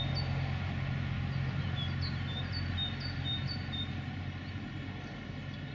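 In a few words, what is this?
van engine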